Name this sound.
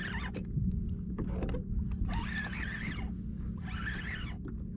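fishing reel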